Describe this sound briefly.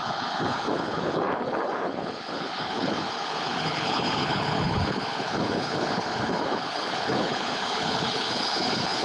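Airbus A320neo's two CFM LEAP-1A turbofans running at taxi power as the airliner rolls by. The sound is a steady jet whine with high tones over a rushing noise.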